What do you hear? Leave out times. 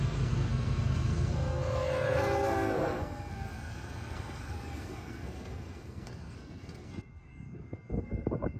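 Diesel freight locomotives running as a train passes.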